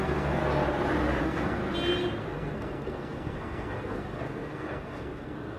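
Road traffic noise with a low rumble that slowly fades, and a short high-pitched horn toot about two seconds in.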